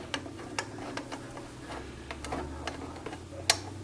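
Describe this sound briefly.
Irregular metal clicks, taps and knocks from hands working the lathe carriage and its parts.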